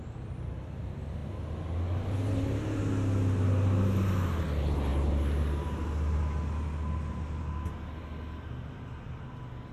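City transit bus driving past close by. Its engine rumble swells to a peak about three and a half to four and a half seconds in and then fades away, with a faint high whine gliding above it.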